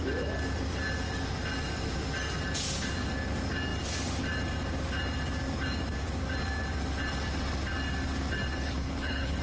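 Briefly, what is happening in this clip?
GE P42DC diesel locomotive running steadily.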